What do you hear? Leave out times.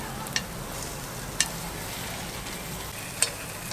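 Batter with red-bean and custard filling sizzling on a chrysanthemum-bread mold plate.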